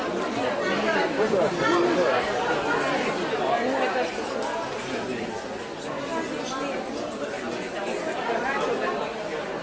Ploshcha Pryvokzalʹna, Slavutych, Kyivska oblast, Ukrajina - Saturday morning walk around the local fresh produce market